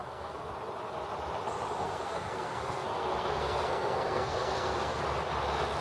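A heavy road vehicle passing over the bridge: a rumbling drone that swells over a few seconds and drops away near the end.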